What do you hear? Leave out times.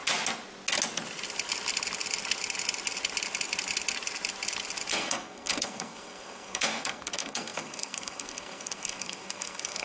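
Sansui SC-1110 cassette deck's piano-key transport controls clunking as they are pressed and released, about five pairs of sharp clicks, with the tape mechanism whirring between presses.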